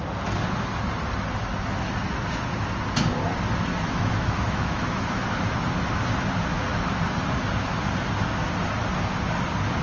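Electric cabinet tea leaf dryer running with a steady rushing noise. A click comes right at the start and a single knock a little over two and a half seconds in.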